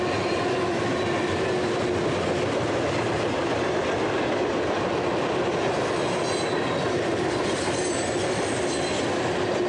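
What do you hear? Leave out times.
Freight train cars rolling past: a loud, steady rumble and clatter of steel wheels over the rail joints. A faint high squeal from the wheels comes and goes late on.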